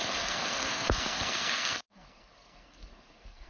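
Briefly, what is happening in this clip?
Steady hiss of rain falling on dense leaves and a wet trail.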